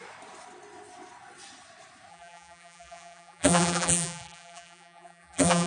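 Mechanical punch press making a single stroke, cycled from its two-hand palm buttons: after a few quiet seconds, two sudden loud bursts of machine noise about two seconds apart, the first dying away within a second.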